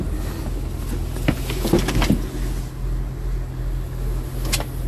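Scania R truck's diesel engine idling with a steady low hum, heard inside the cab. A few knocks and clicks from handling in the cab come about one and a half to two and a half seconds in, the loudest near two seconds, and one more near the end.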